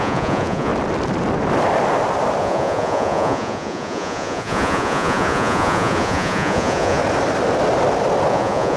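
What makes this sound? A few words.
wind noise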